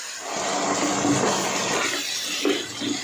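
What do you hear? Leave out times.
Chicken pieces frying in oil in a steel pot, with a steady sizzle.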